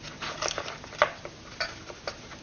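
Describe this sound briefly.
Twine and cardstock being handled while a double knot is tied around the brads of a paper craft arrow: scattered light rustles and small clicks.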